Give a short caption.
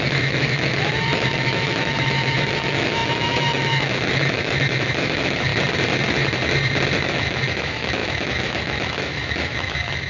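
Fireworks crackling and popping in rapid, dense volleys over the steady drone of dirt-track race car engines.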